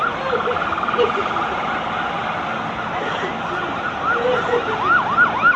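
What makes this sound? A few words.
siren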